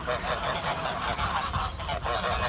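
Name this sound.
goose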